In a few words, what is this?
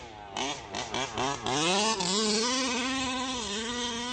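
RC car engine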